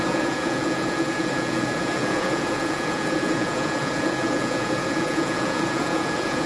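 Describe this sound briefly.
Metal lathe running with the steel workpiece spinning.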